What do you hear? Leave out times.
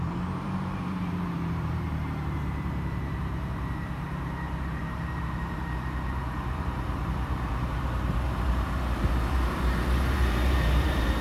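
A Class 158 diesel multiple unit pulling away from the platform and accelerating past: its underfloor diesel engines rev up with a climbing pitch and a high whine.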